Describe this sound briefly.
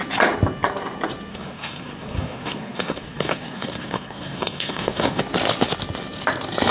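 Kinder Surprise egg unwrapped and opened by hand.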